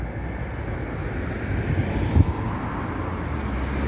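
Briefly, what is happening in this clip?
Diesel locomotive approaching at low speed and passing close beneath.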